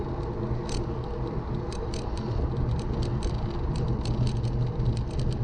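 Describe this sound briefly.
Wind buffeting and road rumble on an action camera riding on a road bike at around 30 km/h, with small rattles and ticks from the camera mount over the tarmac.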